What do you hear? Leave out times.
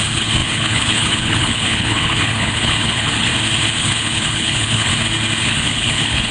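Claas Lexion 460 combine harvester running under load while cutting and threshing grain: a steady engine and machinery drone with humming tones.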